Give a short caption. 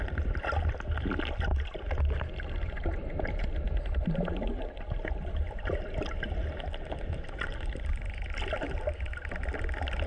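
Dolphins underwater, a scatter of clicks and a few gliding whistles, over a steady low rumble of water moving past the camera.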